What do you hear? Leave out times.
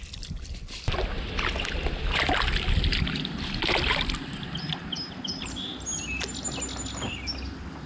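Small fish being reeled in on a spinning reel from a plastic kayak.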